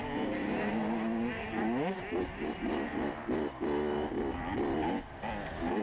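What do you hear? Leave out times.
85cc two-stroke motocross bike engine heard from on board, revving hard and rising in pitch over and over, with brief drops between the rises as the throttle is shut and the gears change. Wind rushes over the microphone.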